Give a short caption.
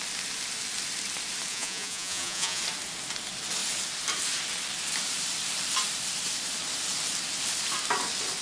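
Thick beef steaks sizzling on a hot flat-top griddle.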